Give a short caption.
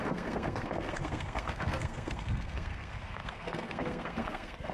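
Mountain bike rolling downhill on a rough dirt track: tyres crunching and the bike rattling over the ruts, with wind rushing across the microphone.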